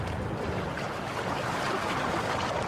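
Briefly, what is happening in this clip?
Sea surf breaking on a beach.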